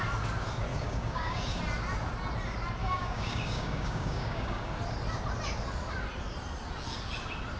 Fuh-Hsing Primary School, Kaohsiung - playing games
next to Primary school, Students are playing games, Standing under a big tree.Sony PCM D50
5 April 2012, 15:14